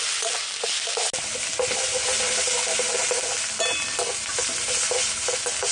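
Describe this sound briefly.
Ground spice pastes (onion, ginger-garlic and green chilli) frying and sizzling in hot mustard oil in a metal wok, a spatula repeatedly scraping and stirring them against the pan. This is the masala being fried.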